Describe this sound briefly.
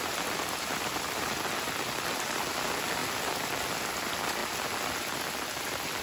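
Heavy rain pouring steadily onto a paved road and vegetation: a dense, even hiss that holds at one level throughout.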